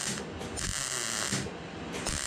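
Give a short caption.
MIG welder plug-welding old light holes shut in a steel flatbed side, with crackling arc noise in a series of short bursts separated by brief pauses.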